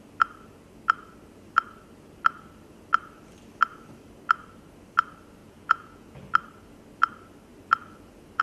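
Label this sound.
click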